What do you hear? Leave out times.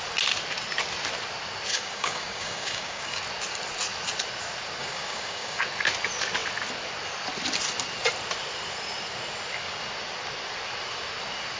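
Husk sheaths being torn and peeled off young bamboo shoots by hand: a run of crackly tearing and snapping sounds.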